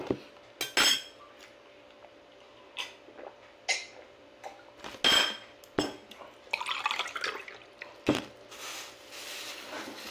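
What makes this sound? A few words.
spoon and bowl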